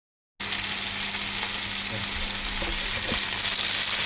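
A steady crackling hiss over a low hum, starting abruptly about half a second in.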